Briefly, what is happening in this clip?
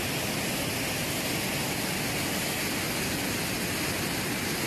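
Steady rush of a waterfall.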